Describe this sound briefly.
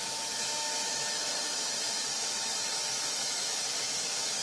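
CNC router spindle running at high speed, its bit machining a block of rigid polyurethane foam: a steady whine over a dense, even hiss.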